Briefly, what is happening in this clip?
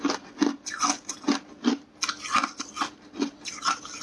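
Hard, frost-covered freezer ice being bitten and chewed: a dense, rapid run of crunches and crackles in clusters, with short lulls between bites. A faint steady hum lies beneath.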